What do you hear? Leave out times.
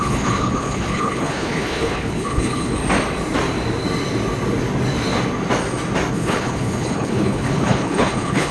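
R142-family New York City subway train running into a station.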